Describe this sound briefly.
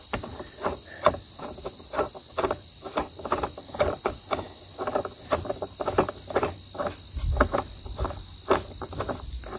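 Trolling motor mount's clamp screw being turned by hand against a wooden 2x4, giving a run of irregular small clicks and creaks over a steady high-pitched whine.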